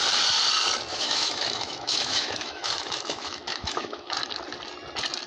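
Dry fusilli pasta tipped into a metal pot of simmering tomato sauce. A rush of pasta sliding in comes first, then scattered light clicks and rattles of pieces dropping and of the wooden spoon against the pot.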